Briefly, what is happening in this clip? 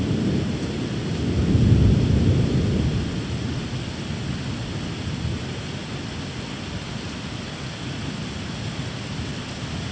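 Rolling thunder over steady rain.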